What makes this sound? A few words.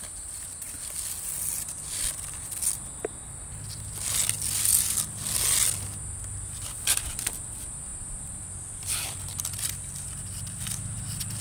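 leaf rustling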